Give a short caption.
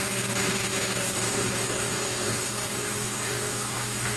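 Quadcopter drone's motors and propellers whining steadily, the pitch wavering slightly as it manoeuvres.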